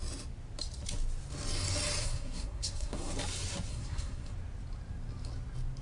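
Snap-off craft knife cutting through a card template, several drawn scratchy strokes along a steel ruler and then along the drawn line, with a few light clicks in between.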